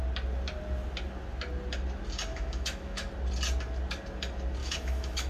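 Repeated sharp ticking clicks, several a second, over a steady low hum.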